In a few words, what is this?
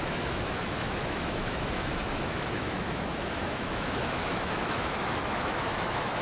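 river water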